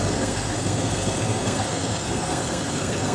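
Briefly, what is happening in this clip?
Steady rushing hiss of water running through a stone dam sluice gate, with no change in level.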